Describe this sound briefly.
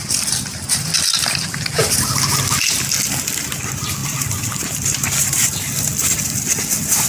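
Puppies suckling at their standing mother: irregular wet smacking and clicking.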